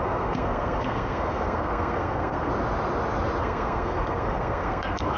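Steady outdoor hiss with a few small clicks from handling an insulated drink tumbler: one about half a second in and two close together near the end.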